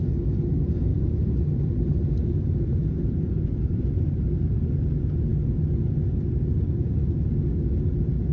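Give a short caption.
Steady low roar of a Boeing 777's engines and airflow, heard from inside the passenger cabin during the climb after takeoff.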